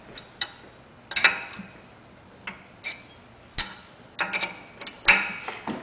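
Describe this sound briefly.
Metal wrench clicking and scraping against the brass fittings of a carpet-cleaning truckmount's chemical pump, in irregular short clinks, some ringing briefly, as the fittings are turned and tightened back on.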